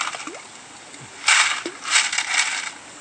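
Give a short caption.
A shovel digging gravel in a shallow riverbed, with water splashing and sloshing in bursts as the blade goes in and comes back out.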